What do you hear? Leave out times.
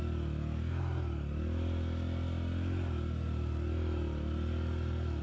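Dirt bike engine running steadily under throttle.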